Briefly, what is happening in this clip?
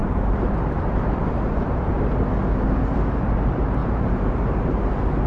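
Steady low rumble of a large passenger river cruise ship's engines as it passes close by.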